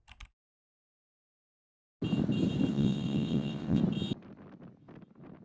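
Road traffic on a busy street, with motorcycles: a loud stretch of traffic noise that drops to a quieter street background about halfway through.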